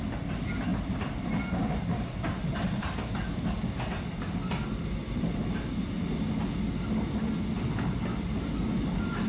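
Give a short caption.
Mugunghwa-ho passenger train running at speed, heard from inside the carriage.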